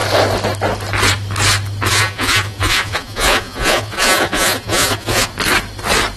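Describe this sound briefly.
A silicone pastry brush spreading parsley oil over soft flatbread.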